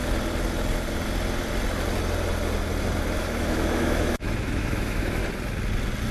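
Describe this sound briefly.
BMW R1200 GS Adventure boxer-twin motorcycle running under way at low road speed, with steady low wind and road rumble.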